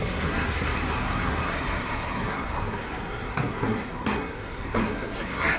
Ningbo Road, Shanghai - Walking through the market
Walking through the market, Various sounds on the street, Traffic Sound, Shopping street sounds, The crowd, Bicycle brake sound, Trumpet, Brakes sound, Footsteps, Bicycle Sound, Motor vehicle sound, Binaural recording, Zoom H6+ Soundman OKM II
Huangpu, Shanghai, China, 25 November 2013, 16:30